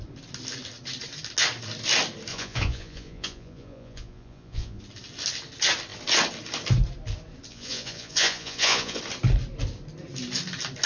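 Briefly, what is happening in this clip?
Foil wrappers of Panini Legacy football card packs crinkling and tearing as the packs are handled and opened, in quick irregular rustles.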